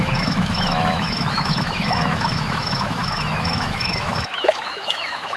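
Wildebeest herd on the move: a dense low rumble with scattered short calls and a high chirp repeating about three times a second. It cuts off suddenly about four seconds in, giving way to quieter river ambience with a few gliding calls.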